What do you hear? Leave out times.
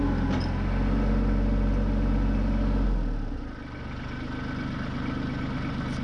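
Tractor engine running steadily at working speed.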